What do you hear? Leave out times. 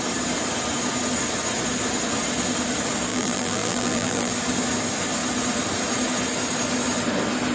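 Rhino 700 band sawmill's blade cutting through abrasive cement bricks.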